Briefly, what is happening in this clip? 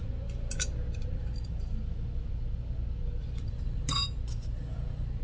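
Light scattered clicks and scrapes of small parts being handled, as a thin white stick is worked inside a small bicycle seatpost part.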